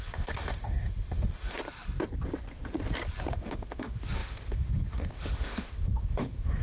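Small waves lapping and slapping against the hull of a small metal boat, with irregular sharp slaps and knocks over a steady low wind rumble on the microphone.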